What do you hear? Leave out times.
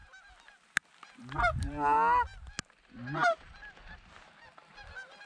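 Canada geese honking.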